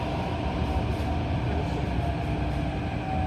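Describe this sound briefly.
SMRT CT251 metro train running, heard inside the carriage: a steady rumble of wheels on rail.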